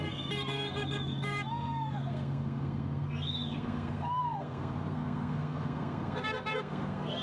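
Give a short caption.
Traffic passing through an intersection, with passing drivers honking their car horns in support of the roadside rally: several held honks.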